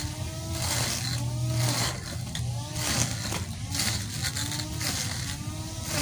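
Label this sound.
grass trimmer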